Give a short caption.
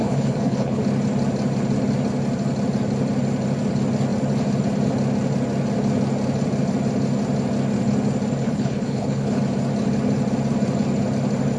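The engine of a 2012 Nova Bus LFS articulated city bus running steadily, heard from inside the passenger cabin, a low drone that neither rises nor falls.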